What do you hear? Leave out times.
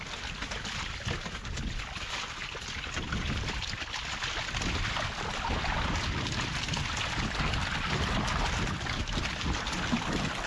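Wind buffeting the microphone, with water splashing and sloshing as a wet gillnet full of vendace is hauled over the side of a metal boat.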